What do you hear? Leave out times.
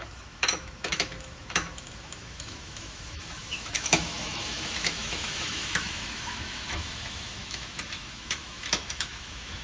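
Lug wrench and loosened lug nuts clicking and clinking as a rear wheel's lug nuts are spun off.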